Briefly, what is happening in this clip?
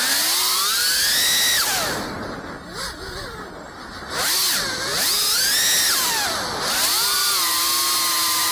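Whine of a 3.5-inch FPV quadcopter's brushless motors and propellers as heard by the onboard camera, rising and falling in pitch with the throttle.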